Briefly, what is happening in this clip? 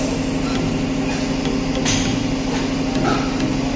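Workshop machine noise: a steady mechanical hum.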